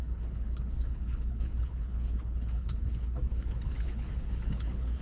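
Steady low rumble of a Tokaido Shinkansen train running at speed, heard inside the passenger car, with a few faint clicks.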